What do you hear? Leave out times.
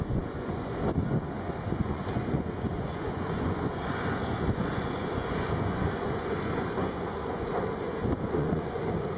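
Diesel engines of large wheel loaders working a quarry floor, a steady heavy rumble, with wind buffeting the microphone.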